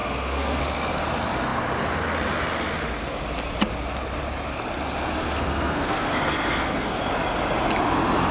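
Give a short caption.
Motor traffic passing.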